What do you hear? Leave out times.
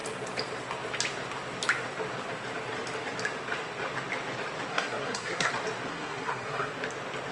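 Used cooking oil being poured into a plastic bowl of lye solution and stirred with a wooden spoon: a faint, steady liquid pour and slosh with scattered small ticks and splashes from the spoon.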